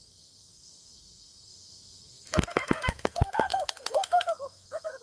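Airsoft P30 pistol firing a full-auto burst: a rapid string of sharp clicks, about ten a second, starting about halfway through and lasting about two seconds.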